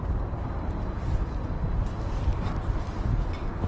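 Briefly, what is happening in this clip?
Outdoor walking ambience: wind buffeting the microphone as a gusty low rumble.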